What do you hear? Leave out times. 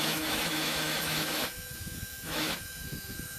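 Desktop CNC engraver's DC spindle motor running with a steady hum while the bit cuts into acrylic.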